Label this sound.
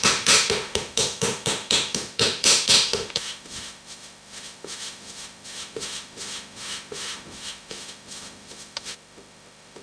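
clay scraping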